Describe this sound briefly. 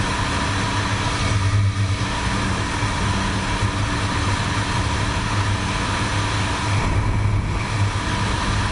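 1978 Suzuki GS750's air-cooled inline-four engine running steadily as the motorcycle cruises along the road.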